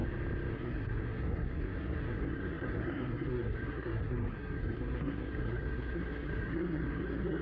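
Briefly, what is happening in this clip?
Honda CRF250 Rally's single-cylinder four-stroke engine running steadily at cruising speed on a gravel road, with wind noise on the microphone.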